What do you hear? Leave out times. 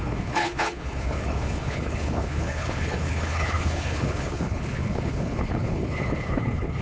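Steady low rumble of bus engines and road traffic, cut by vehicle horns.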